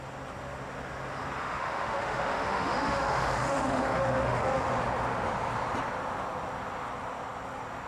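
A motor vehicle passing by: a steady rushing noise that swells over a few seconds, peaks about halfway through and fades away.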